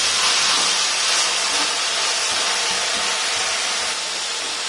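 Chopped onions sizzling in coconut oil in a nonstick pan, salted so they wilt quickly: a steady frying hiss that eases slightly near the end.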